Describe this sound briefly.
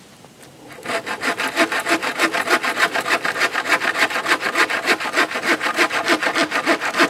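Bow saw cutting through a birch log with quick, even back-and-forth strokes.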